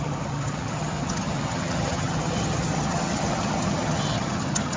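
2015 Chevrolet Caprice police car driving past at low speed on asphalt: engine hum and tyre noise, a little louder as it comes closest about three seconds in.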